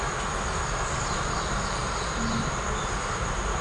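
Steady background noise with a faint, continuous high-pitched whine and no speech.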